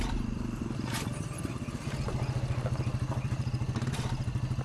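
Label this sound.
engine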